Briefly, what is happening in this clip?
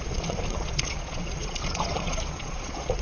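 Underwater water sound picked up by a camera held below the surface over a shallow reef: a steady muffled wash and low rumble.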